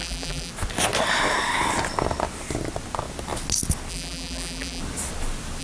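Rustling and handling of a large picture book being lifted and held open, with one sharp click about three and a half seconds in.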